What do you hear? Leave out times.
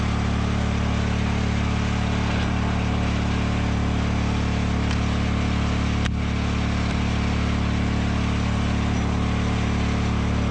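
Small gasoline engine of a hydraulic log splitter running steadily at idle, its pitch unchanging throughout.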